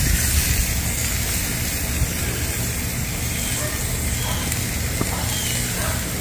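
Thin pork chops sizzling on the grates of a gas grill over burners set on low: a steady hiss.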